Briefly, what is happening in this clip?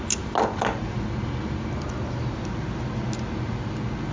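Metal hand tools, long-nose pliers and a wire crimping tool, clicking and knocking as they are handled and laid down.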